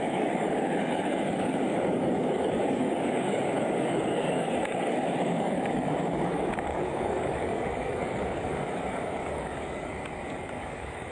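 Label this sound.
train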